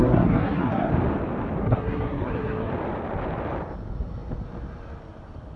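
Wind buffeting the camera's microphone on a moving recumbent bike: a loud rush of noise that starts suddenly and drops away about three and a half seconds in.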